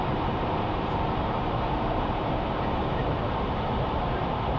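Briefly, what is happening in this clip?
Steady running noise of an electric passenger train heard from inside the carriage, rolling through a tunnel.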